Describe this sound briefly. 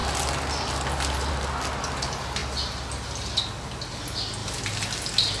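Chopped garlic sizzling in hot oil in a steel wok.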